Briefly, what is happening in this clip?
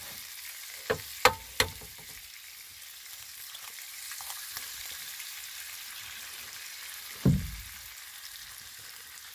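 Bacon sizzling in a hinged square frying pan on a portable gas stove.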